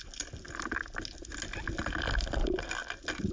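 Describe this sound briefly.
Underwater sound picked up by a diver's camera: water swishing and gurgling around it, with many scattered clicks.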